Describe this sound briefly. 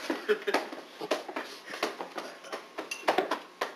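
Rapid, irregular knocks and taps, with brief scraps of voices, in a small room.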